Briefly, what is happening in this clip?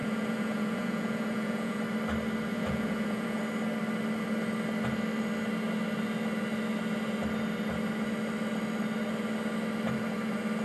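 Vintage IBM PC AT running, its cooling fan, power supply and Seagate ST-4038 MFM hard drive giving a steady hum with several fixed tones. Irregular soft low thuds sound over it from the hard drive's heads seeking under disk activity.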